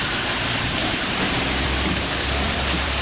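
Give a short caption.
Vehicle engine running with a steady low rumble under an even hiss.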